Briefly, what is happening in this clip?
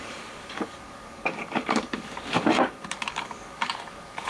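A few small clicks and knocks of handling.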